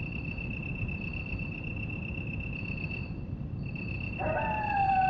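Night-time insect chirring, steady and high, with a short break about midway. A long animal howl with a falling pitch starts a little over four seconds in.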